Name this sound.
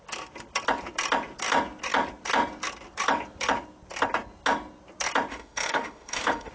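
ratchet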